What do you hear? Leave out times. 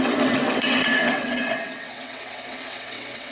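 Small electric pipe-cutting machine running, its motor turning a metal pipe on rollers against the cutting wheel.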